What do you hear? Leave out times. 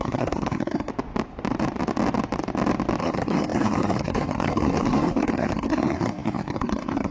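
Aerial fireworks in their closing barrage.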